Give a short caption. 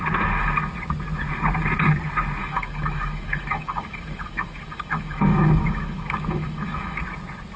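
Water rushing and slapping against the hull of a small sailing dinghy under way, with irregular knocks and clicks from the boat.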